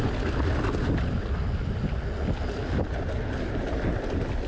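Mountain bike rolling fast over a rough dirt trail: steady tyre rumble with scattered rattles and knocks from the bike, under heavy wind buffeting on the microphone.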